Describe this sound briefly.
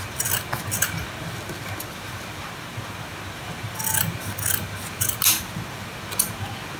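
Small steel craft scissors snipping through felt in short runs of cuts.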